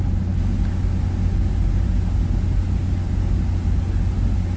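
Steady low hum with a faint even hiss: the constant background noise under the narration, with no other events.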